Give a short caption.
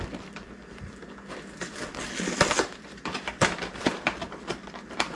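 A cardboard cereal box being handled and its top flap worked open: scattered knocks and crinkling.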